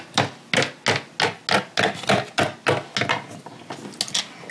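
A quick series of light, sharp taps, about three a second, growing fainter near the end: a small plastic toy figure being hopped across a hard surface.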